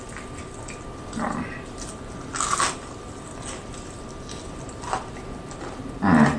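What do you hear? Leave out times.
Close-miked biting and chewing of crispy Popeyes fried chicken, the crust crackling in short scattered crunches.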